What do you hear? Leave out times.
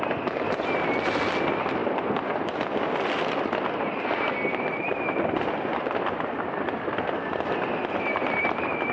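Many fireworks rockets and firecrackers going off at once, their bangs and crackle merging into a steady, dense din.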